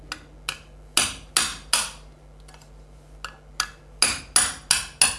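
Hammer tapping a pin punch down through a washer to drive an old rear hub seal out of its seal carrier: gentle metallic taps, about three a second, five then seven with a short pause between.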